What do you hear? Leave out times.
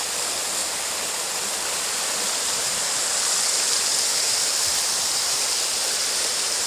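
Shallow woodland stream running over stones.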